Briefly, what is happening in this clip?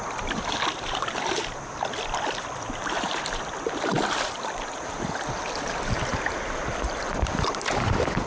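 A hooked smallmouth bass fought in shallow river water and landed by hand: scattered splashes and knocks over the steady wash of the river.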